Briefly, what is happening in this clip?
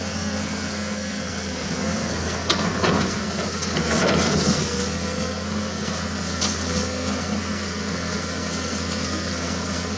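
Komatsu PC200-6 excavator's diesel engine running steadily under hydraulic load, with several short crunches and cracks as broken concrete and rebar are scraped and moved.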